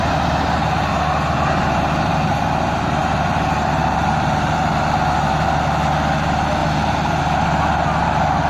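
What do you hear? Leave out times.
Massey Ferguson 385 tractor diesel engine running steadily under load.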